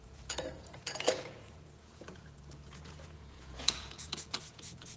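Metal parts clinking and knocking as a steel clamp bar, nuts and washers are worked off the studs of a hydraulic hammer's accumulator: a few clinks in the first second or so, then a quick run of them about four seconds in.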